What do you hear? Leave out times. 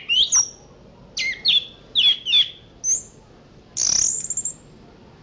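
Caged songbird singing.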